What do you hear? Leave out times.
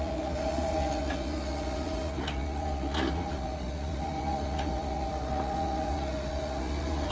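Komatsu PC138US excavator working: its diesel engine and hydraulics run with a steady whine while the bucket digs, with about six sharp clanks of the bucket and stones.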